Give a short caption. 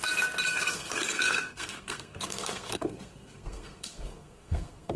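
Crinkly snack packet rustling and crisps being tipped and handled on a ceramic plate.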